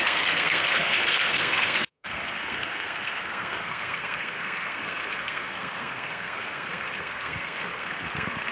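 Heavy rain falling on a paved courtyard awash with running water, a steady hiss of drops. It cuts out for a moment about two seconds in and carries on softer.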